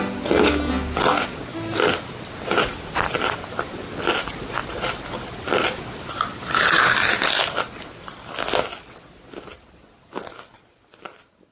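Crunching bites and chewing of a raw vegetable, a crisp crunch every half second to second. The loudest comes a little past the middle, and the chewing fades out about three-quarters of the way through.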